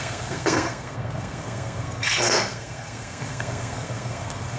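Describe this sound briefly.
Metal spatulas knocking and clinking on a teppanyaki griddle: a handful of sharp clanks.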